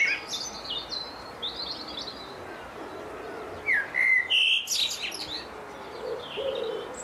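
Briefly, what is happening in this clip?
Birdsong.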